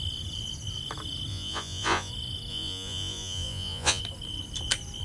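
Crickets trilling steadily at a high pitch, with several sharp clicks or knocks scattered through, the loudest about three and a half seconds in.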